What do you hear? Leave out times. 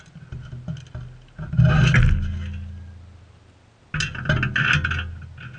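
Sulphur-crested cockatoos feeding at a metal dish right by the microphone: irregular clicks, taps and knocks of beaks and feet on the dish, with low thumps.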